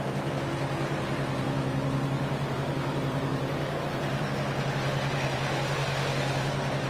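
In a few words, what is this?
riding mower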